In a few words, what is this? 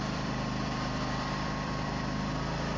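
lawn mower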